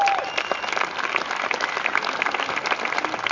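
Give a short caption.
Crowd applauding, the dense clatter of many hands clapping.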